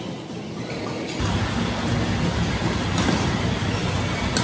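A loud low rumble with a steady hum comes in suddenly about a second in and holds. Two sharp racket hits on a shuttlecock sound over it.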